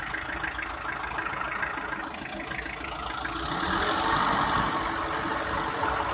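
Hyundai Porter's four-cylinder diesel engine idling steadily just after being started, freshly refilled with oil after an oil and filter change. It gets a little louder from about three and a half seconds in.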